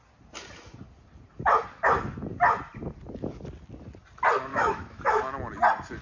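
Bully dogs barking repeatedly in two volleys: a few sharp barks from about one and a half seconds in, then a second run of four barks from about four and a half seconds in, excited by chickens outside their kennel.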